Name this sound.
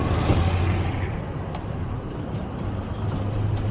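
motorcycle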